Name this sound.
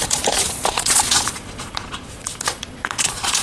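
plastic packaging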